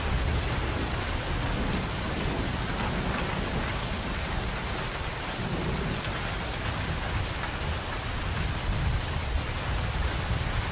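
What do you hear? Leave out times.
Steady rain falling on a motor grader's cab roof and windows, heard from inside the cab.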